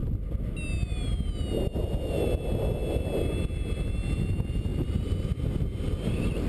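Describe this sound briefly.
Wind rushing over the microphone of a paraglider's camera in flight.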